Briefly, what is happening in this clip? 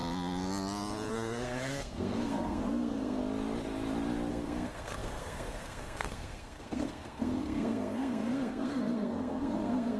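Dirt bike engine under throttle, running steadily.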